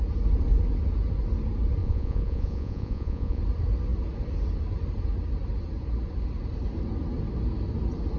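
Steady low rumble of a car driving, heard from inside the cabin, with a slight swell about half a second in.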